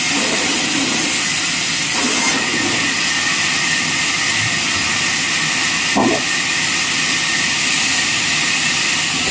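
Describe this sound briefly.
Large vertical band sawmill running and cutting lengthwise through a log, a steady high hiss of the blade in the wood over the machine's drone.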